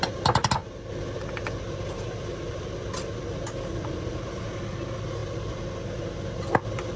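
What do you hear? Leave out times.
A steady low hum runs under scattered sharp clicks and taps of kitchen utensils.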